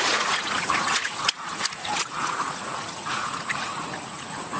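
Water splashing and sloshing as a caiman thrashes prey in its jaws, shaking it hard to tear it apart, loudest at the start, followed by smaller splashes and drips.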